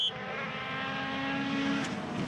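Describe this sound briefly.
World Rally Cars' turbocharged 1.6-litre four-cylinder engines accelerating hard on a rally stage. The pitch climbs and snaps back in quick upshifts, with a few sharp cracks.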